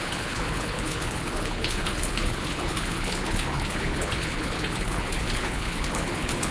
The street in front of the shopping center "City Center" an a rainy afternoon.
Schwäbisch Gmünd - Zentrum (C.), Germany, 12 May 2014, ~15:00